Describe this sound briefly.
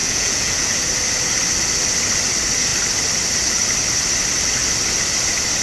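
Steady outdoor ambience: a continuous high-pitched insect drone over a low rumble, with no distinct events.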